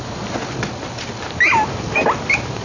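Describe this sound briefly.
Maltese puppies giving short, high squeaks and whimpers as they play together.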